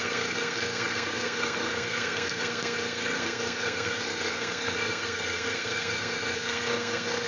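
Homemade plastic shredder running: a half-horsepower electric motor turning a bike-chain reduction and worm-gear drive, with a steady hum and whine of several held tones.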